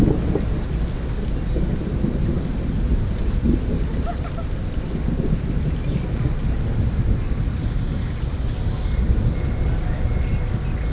八德埤塘自然生態公園, Taoyuan City - in the Park
in the Park, Thunder, Traffic sound, Tourists
Bade District, Taoyuan City, Taiwan, 4 July 2017